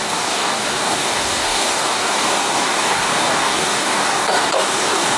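Steady outdoor background noise, broken a little after the middle by two sharp clacks about a quarter second apart.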